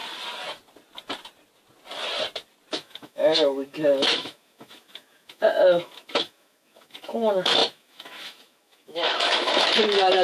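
Two short swishes of a rotary cutter slicing through polyester fiber fill batting on a cutting mat, followed by several short, indistinct murmurs of a woman's voice.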